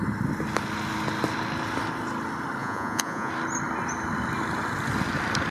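Steady outdoor background noise, with a few faint clicks and two brief high chirps about three and a half seconds in, cutting off suddenly near the end.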